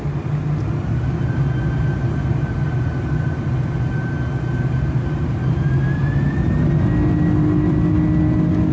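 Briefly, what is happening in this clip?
The GE CF6-80C2 turbofan engines of a Boeing 747-400, heard from inside the cabin over the wing.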